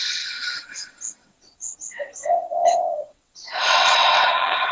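A woman taking a long, deep breath: a breathy inhale that fades about a second in, a few small mouth clicks, then a long audible exhale through the open mouth starting about three and a half seconds in.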